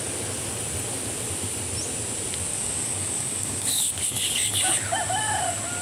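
A rooster crows about five seconds in, one drawn-out call that rises and then holds. It sounds over a steady high-pitched insect buzz, with pulsing high chirps from about four seconds in.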